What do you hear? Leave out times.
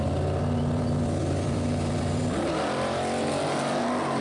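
Drag race cars at the starting line.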